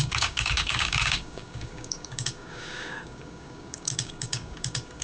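Computer keyboard typing: a fast run of keystrokes over the first second and a half, then a few scattered single clicks.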